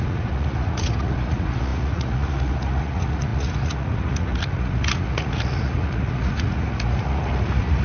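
Steady low outdoor rumble with a continuous low hum and a few faint scattered clicks; no cannon fire.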